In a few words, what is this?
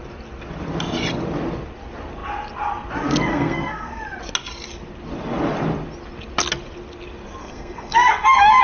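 rooster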